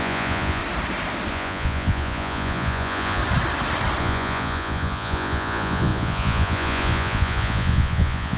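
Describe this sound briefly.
Lake waves breaking on a sandy shore.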